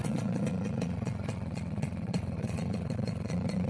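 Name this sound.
motorcycle engine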